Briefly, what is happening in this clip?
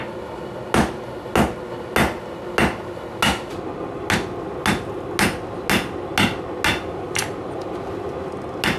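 Hand hammer striking a red-hot bar of 3/4-inch round mild steel on a Nimba Titan anvil, drawing out a tapered point.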